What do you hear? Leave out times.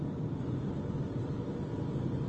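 Victory Sweepers Mark III street sweeper running steadily while sweeping dirt and rock debris, heard from inside the cab: a constant engine drone with a thin, steady whine above it.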